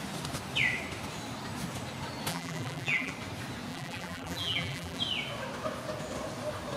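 A bird calling: four short chirps, each dropping quickly in pitch, the last two in quick succession about four and a half seconds in, over a faint background hiss.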